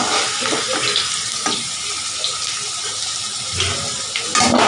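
Potato wedges sizzling in hot mustard oil in a steel kadai, a steady hiss with light clicks and scrapes as they are lifted out of the oil. A brief louder burst of noise comes near the end.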